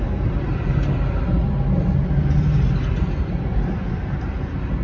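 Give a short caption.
Low, steady rumble of a car creeping in stop-and-go freeway traffic, its engine and road noise heard from inside the cabin.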